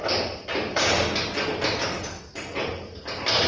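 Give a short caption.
A long 7/16-inch body-mount bolt being worked in through the cab's polyurethane body mount into the frame: irregular scraping and rubbing of metal.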